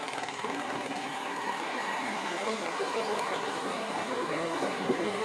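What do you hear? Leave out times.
Busy city street ambience: a steady mix of traffic noise and indistinct voices of passers-by.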